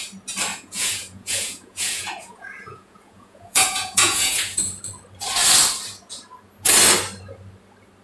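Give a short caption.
Kitchen handling sounds of roti being pressed and turned on a tawa griddle.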